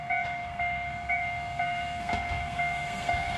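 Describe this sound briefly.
Japanese level-crossing warning bell ringing.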